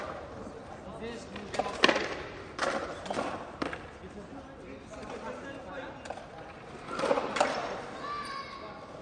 Crowded Skatepark in a sunny day in the afternoon
city, ambience, skatepark, field-recording, ambient